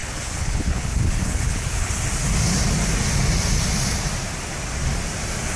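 Surf washing over a lava-rock shore, with wind buffeting the microphone. About two and a half seconds in, a blowhole spouts: a rushing hiss of spray swells for about a second and a half and then fades.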